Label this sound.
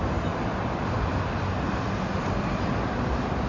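road traffic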